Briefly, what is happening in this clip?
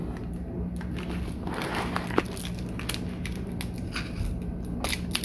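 Foil wrapper of a Pokémon trading card booster pack crinkling and crackling in the hands as it is worked and torn open, in many small irregular crackles.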